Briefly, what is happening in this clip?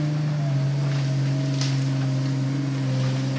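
Hitachi Zaxis 200-5G excavator's four-cylinder diesel engine running with a steady hum that dips briefly in pitch now and then under load as the machine works through brush. A few sharp cracks sound over it.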